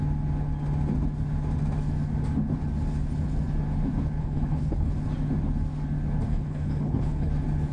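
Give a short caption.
Running sound of a 103 series 3550 subseries resistor-controlled electric train under way: a steady low hum and rumble of wheels on rail.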